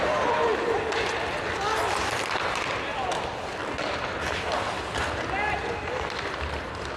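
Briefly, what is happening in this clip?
Ice hockey play heard from rinkside: sharp clacks of sticks striking the puck and each other, and knocks against the boards, with players shouting calls across the ice.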